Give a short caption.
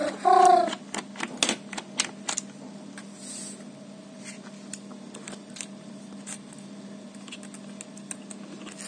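Scattered clicks, taps and scrapes of a precision screwdriver and small plastic and metal parts being handled while a laptop display assembly is taken apart.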